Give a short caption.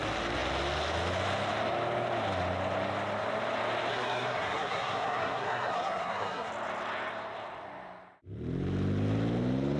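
2023 Ford F-150 Tremor's 3.5-litre twin-turbo V6 through a Flowmaster FlowFX cat-back exhaust.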